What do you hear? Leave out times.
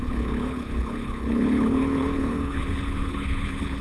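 Off-road motorcycle engine running under way, its pitch rising and falling as the throttle is opened and eased over a rough dirt track, with a steady rush of wind and chassis noise.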